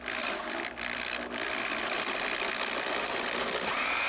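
Power drill spinning a hole saw against the wall of a plastic rainwater cistern, enlarging an existing hole. The saw is run backwards to get the cut started where there is no pilot hole for its point. Steady loud grinding and motor noise, with a higher steady whine coming in about four seconds in.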